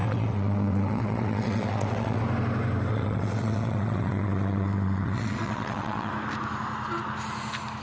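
A limousine's engine humming steadily close by for several seconds, then fading away as it moves off over the last few seconds.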